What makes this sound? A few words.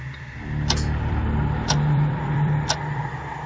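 clock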